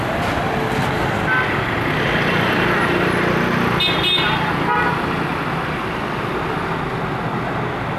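Busy street traffic, with the steady noise of passing vehicles and several short horn toots about halfway through.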